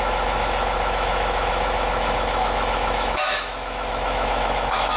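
John Deere tractor engine idling steadily. A sharp metallic clank comes about three and a half seconds in, and a couple of shorter knocks near the end, as the steel pallet forks are set down on the concrete floor.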